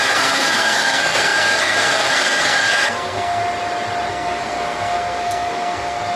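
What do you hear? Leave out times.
Handheld hair dryer blowing hair.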